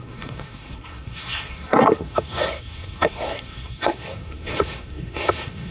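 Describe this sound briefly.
A knife slicing an onion on a wooden cutting board, a run of irregular sharp knocks.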